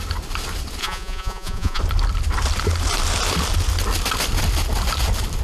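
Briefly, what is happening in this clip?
Footsteps crunching and rustling through dry oak leaf litter and twigs, with a steady low wind rumble on the microphone.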